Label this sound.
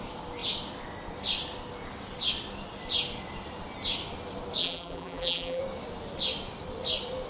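bird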